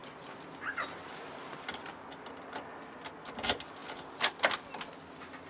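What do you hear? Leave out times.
A bunch of keys jangling and a key working a front-door lock.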